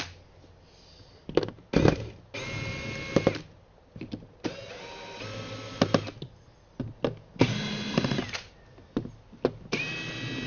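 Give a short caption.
Cordless drill-driver backing Phillips-head screws out of a battery's plastic lid.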